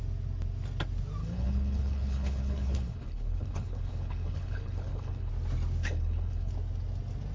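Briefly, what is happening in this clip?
A 1970 Chevrolet 2500 pickup driving, heard from inside the cab: a steady low engine drone whose note rises and falls a few times as the truck accelerates and eases off, with occasional faint clicks and rattles.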